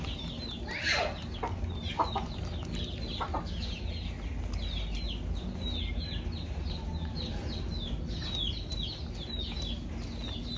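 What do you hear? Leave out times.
Soft picking and rustling in hair as a young macaque grooms a person's head.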